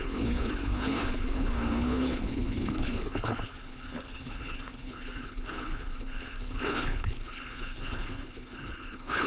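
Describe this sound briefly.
KTM enduro dirt bike engine running at low revs, the revs rising and falling as it picks its way over loose rock, with a couple of sharp knocks of rock against the bike.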